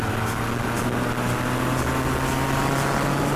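Yamaha MT-09's inline three-cylinder engine running steadily at motorway cruising speed, with wind rushing over the helmet-mounted camera.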